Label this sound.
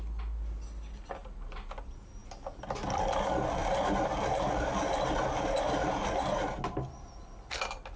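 pencil sharpener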